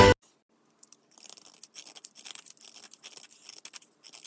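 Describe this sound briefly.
Craft knife blade scraping the soft core of a Derwent pastel pencil to a point: a long run of faint, quick scratching strokes.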